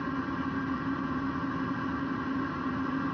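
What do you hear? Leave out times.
Eberspächer D1LC diesel air heater running steadily at full heat, its fan motor humming over the burner's combustion.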